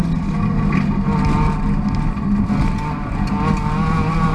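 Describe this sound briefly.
Volkswagen Golf GTI rally car engine heard from inside the cabin, driven hard. Its pitch climbs and drops back again and again as it accelerates and shifts gear, over steady road noise.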